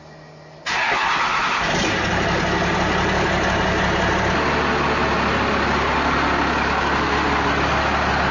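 1997 Dodge Ram 2500's 5.9 L 12-valve Cummins inline-six diesel fires up about a second in and settles into a steady idle. This is the truck running on its first start after the fuel sump install.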